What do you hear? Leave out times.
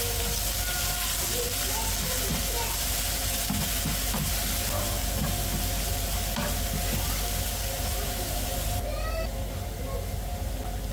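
Oil sizzling around a finely grated mixture frying in a nonstick pan, stirred with a wooden spatula that now and then knocks sharply against the pan.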